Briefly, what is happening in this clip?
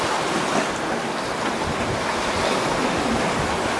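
Steady rush of wind and sea around a sailing yacht under way.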